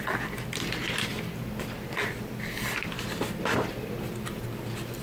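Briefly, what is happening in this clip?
Pages of a scrapbooking pad of printed paper sheets being turned and handled.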